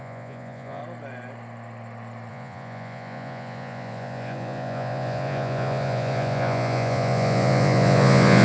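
Single-engine high-wing light airplane on landing approach, its propeller engine droning steadily and growing louder as it comes in low. Near the end it passes close by at its loudest, the pitch dropping as it goes past, then it fades as the plane rolls out on the grass strip.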